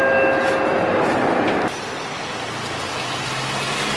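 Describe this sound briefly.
City bus riding, heard from inside the cabin: steady engine and road noise.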